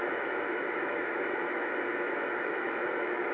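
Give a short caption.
Steady hiss of AM static from a Uniden Bearcat CB radio's speaker, tuned to channel 28 with no one transmitting.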